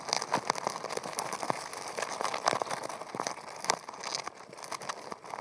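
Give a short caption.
Underwater clicking and crackling as crabs pick and tear at bait inside a crab trap, with a steady wash of water noise behind; the sharp clicks come thick and irregular.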